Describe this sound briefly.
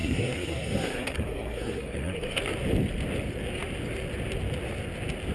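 Wind buffeting the camera microphone of a mountain bike riding at speed on pavement.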